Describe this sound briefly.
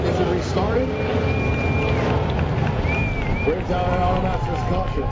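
Dirt-track modified race cars' V8 engines running steadily as the field circles the oval.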